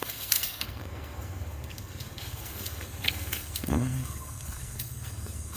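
A small open fire of dry bamboo leaves and twigs burning under a cooking pot, giving scattered crackles and a faint hiss over a steady low rumble.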